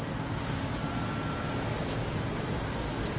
Laurier-Est, Montreal, QC, Canada - Église Saint-Stanislas de Kostka
Recording of Église Saint-Stanislas de Kostka's bells and around traffic at noon.